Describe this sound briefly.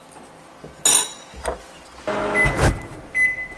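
Kitchen handling sounds while making microwave oats: a spoon clinking and scraping in a ceramic bowl and several knocks and clatters.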